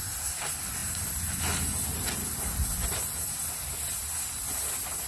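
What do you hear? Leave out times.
Gas welding torch flame hissing steadily on a clamped sheet-metal joint.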